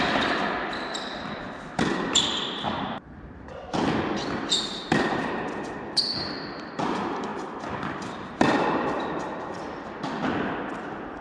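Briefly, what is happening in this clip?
Tennis rally.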